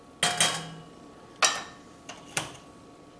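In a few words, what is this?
spoon and saucepan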